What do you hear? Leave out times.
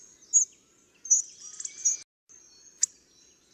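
Hawfinch calling.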